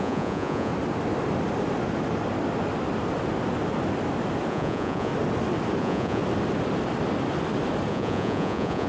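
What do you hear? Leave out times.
Steady surf washing onto a beach, mixed with wind, as one even, unbroken rush with no distinct breaks between waves.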